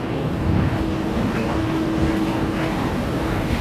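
Steady background hum of a department store floor, a low rumbling noise with a faint steady tone held through most of it.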